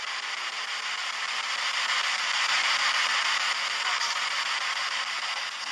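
Loud radio static from a handheld radio used as a spirit box, a steady hiss that swells to a peak about two and a half seconds in and then eases. The investigators caption it as a spoken 'yes' answering their question.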